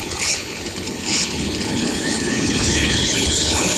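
Small two-stroke engine of a 1/5-scale gas RC car running at varying revs, its pitch wavering, growing louder from about a second in.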